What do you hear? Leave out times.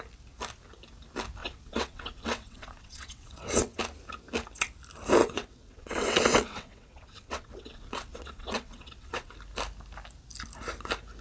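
Close-miked chewing and crunching of spicy noodles with crisp bean sprouts and young radish kimchi: a dense run of small crunches as the food is bitten and chewed, with a few louder, longer bursts.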